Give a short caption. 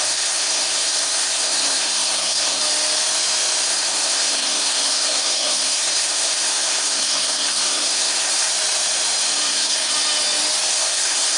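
Festool OF 2200 plunge router running steadily, its spinning bit wasting out a mortise in hardwood.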